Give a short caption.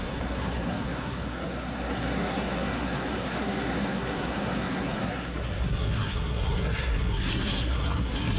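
A diesel passenger train at a station.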